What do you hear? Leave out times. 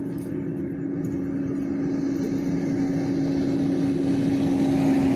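A motor vehicle's engine running close by with a steady hum, growing louder through the stretch.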